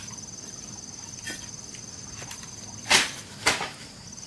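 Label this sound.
insect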